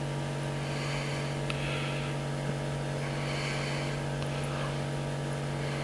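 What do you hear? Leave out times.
Steady low electrical hum.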